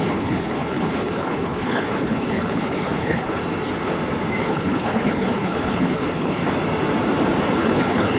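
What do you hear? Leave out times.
Long freight train of container and tank-container flat wagons rolling past: a steady rumble of steel wheels on rail that swells and eases a little, with brief faint wheel squeaks here and there.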